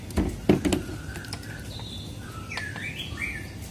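A few sharp clicks and knocks from wiring connectors being handled, then several short chirps from small birds.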